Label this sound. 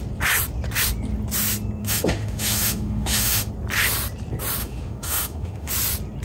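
broom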